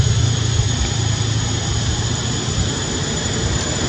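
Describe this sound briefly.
Steady high-pitched drone of insects in the surrounding forest, with a low rumble that swells and fades several times.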